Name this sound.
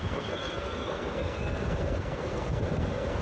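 wind noise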